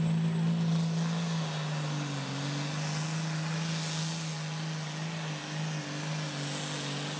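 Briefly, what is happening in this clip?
Turbocharged diesel engine of a John Deere Altered Farm pulling tractor running loud at full throttle, dragging the sled in a steady, slightly wavering drone.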